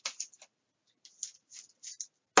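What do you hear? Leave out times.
Trading cards being handled: light rustling and soft clicks.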